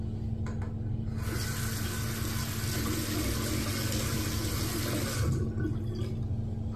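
Water running from a bathroom tap into a sink, turned on about a second in and shut off about four seconds later.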